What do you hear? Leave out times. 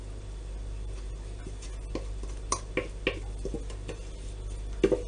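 A utensil scraping and tapping against a stainless steel mixing bowl as thick cake batter is poured and scraped out into a metal baking tin, with scattered sharp clicks.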